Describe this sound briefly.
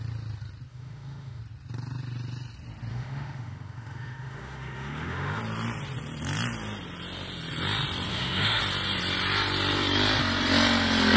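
KTM EXC-F 450 four-stroke single-cylinder engine running as the bike is ridden.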